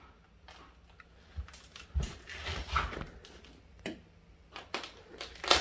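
Footsteps crunching and crackling over a floor littered with cardboard, paper and broken wood: a string of irregular steps, the loudest near the end.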